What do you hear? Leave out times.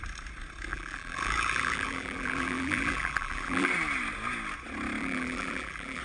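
Dirt bike engine under way, its pitch rising and falling again and again as the throttle is opened and eased.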